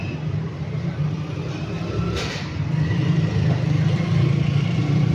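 Steady low engine rumble, like a motor idling, with a short hiss about two seconds in.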